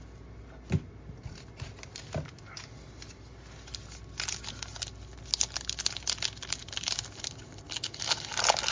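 Waxed-paper wrapper of a 1987 Topps wax pack being peeled and torn open by hand, crackling and crinkling. It starts about halfway through and gets louder toward the end, after a couple of soft knocks from cards being handled.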